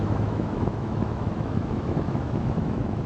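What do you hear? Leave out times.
Steady wind noise buffeting the microphone of a BMW R 1200 GS Adventure motorcycle riding at about 80 km/h, with the bike's flat-twin engine running underneath, its pitch drifting gently up and down with the throttle through the curves.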